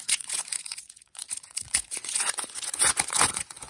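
A foil Topps Chrome baseball card pack wrapper being torn open and crinkled in the hands, a run of crackling with a brief pause about a second in.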